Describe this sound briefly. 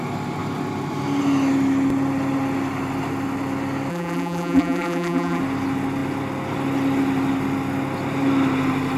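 Massey Ferguson 260 tractor's three-cylinder diesel running steadily under load, powering a maize silage chopper. A whining tone over the drone comes and goes.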